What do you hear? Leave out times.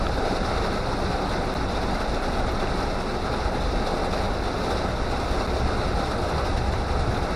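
Steady rush of wind and water aboard a pontoon boat under way, with wind buffeting the microphone.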